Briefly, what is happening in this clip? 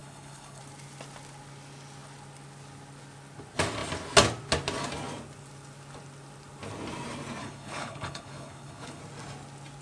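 Electric oven humming steadily while a metal baking tray of hot baked buns is pulled out along the oven rack.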